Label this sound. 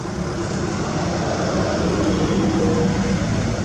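vehicle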